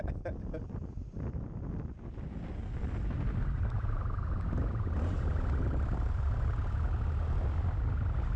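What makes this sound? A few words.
siren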